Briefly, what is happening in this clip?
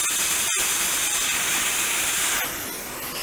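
Hot air rework station blowing onto the circuit board to solder replacement resistors.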